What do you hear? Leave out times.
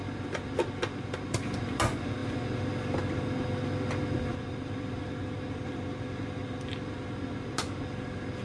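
Steady low hum of a running kitchen appliance, with a few sparse light clicks and taps.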